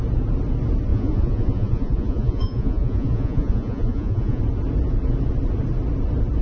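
Steady low road and engine noise inside a car's cabin at highway speed, with one short faint click about two and a half seconds in.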